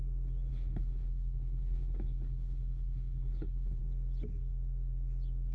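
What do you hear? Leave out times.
A steady low rumbling hum runs underneath light clicks, taps and scrapes of hands working a new timing belt onto the sprockets of a 3.5L V6 engine.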